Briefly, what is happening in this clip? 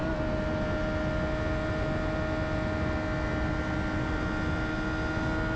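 2009 Honda CBR600RR's inline-four engine running at steady high revs while riding.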